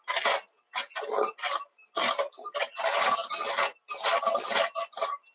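Electric hand mixer on slow speed, its beaters churning a crumbly butter mixture and ticking against a stainless steel bowl. The sound comes in short, choppy bursts with brief gaps between them.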